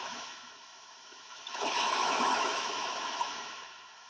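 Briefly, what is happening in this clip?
Ocean waves washing onto a shore.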